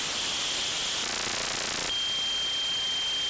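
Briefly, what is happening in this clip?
Electromagnetic interference from a phone charger in quick-charge mode, made audible through the Ear Tool, an inductive-sensor EMI detector. It is a loud, steady hiss with thin, high whines on top.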